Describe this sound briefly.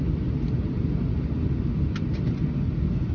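Steady low rumble of cabin noise inside an Airbus A320 in flight: engine and airflow noise heard through the fuselage, with a few faint clicks.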